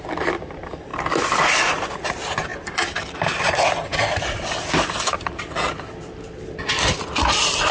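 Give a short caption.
Cardboard mailer box being opened by hand: the lid and flaps scraping and flexing, with several sharp taps and snaps spread through.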